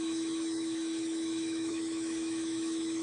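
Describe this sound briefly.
Sandblasting cabinet running with a steady hum.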